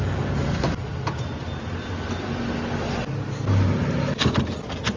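Steady street traffic noise, with a few sharp clicks and knocks near the end.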